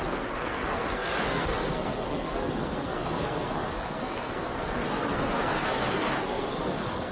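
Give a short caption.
Choppy Lake Superior waves breaking and washing up the shallows onto a sandy shore.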